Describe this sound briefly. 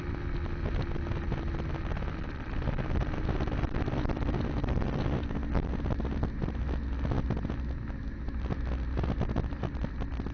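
Road vehicle engine running while driving, mixed with heavy wind rumble on the microphone.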